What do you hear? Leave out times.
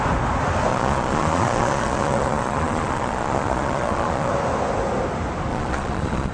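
Steady rush of road traffic passing close by.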